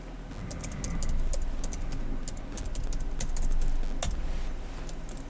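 Typing on a computer keyboard: a quick run of keystrokes, with one louder key strike about four seconds in.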